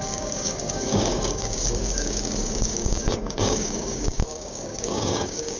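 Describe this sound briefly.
Stick (arc) welding: the electrode crackling and sizzling steadily as it lays a bead on square steel tubing, with scattered sharp pops.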